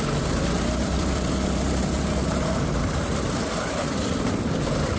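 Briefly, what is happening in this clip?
Predator 6.5 hp single-cylinder engine on a drift trike running under way.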